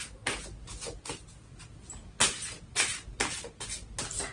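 Oracle cards being handled, shuffled and drawn: a string of soft, short card rustles and slaps, about seven at irregular intervals.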